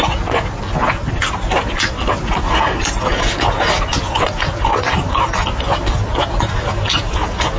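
Eating sounds of someone biting into and chewing a large red sausage: an irregular run of sharp mouth clicks and smacks.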